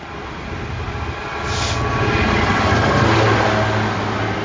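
Class 66 diesel locomotive 66098 hauling a freight train past a station platform, its EMD two-stroke diesel engine drone growing louder as it approaches. It is loudest about two and a half seconds in and eases slightly as the locomotive passes.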